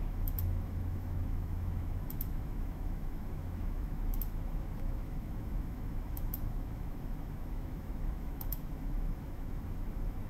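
Computer mouse clicking six times, about every two seconds, each click a quick pair of sharp ticks, over a faint low hum.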